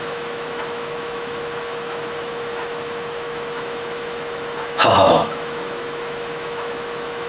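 A faint steady single-pitch hum, and about five seconds in, one short sharp breath from a man.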